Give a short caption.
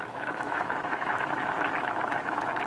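Rice boiling hard in water in a stainless saucepan on an electric stove.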